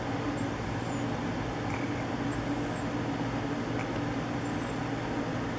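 Sleeping infant snoring softly, a faint snuffling breath about every two seconds, over a steady background hum.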